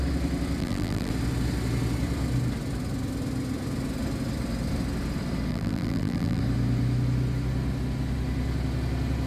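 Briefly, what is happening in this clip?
Diesel engine of a 2015 MAN A20 Lion's City Ü city bus idling while the bus stands still, heard inside the passenger cabin.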